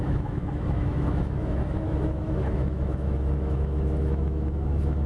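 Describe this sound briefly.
Ikarus 250.59 coach's diesel engine pulling under way, heard from inside the passenger cabin over road rumble.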